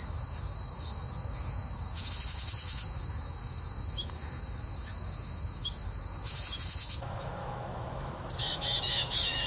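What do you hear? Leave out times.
Steady high-pitched insect chorus.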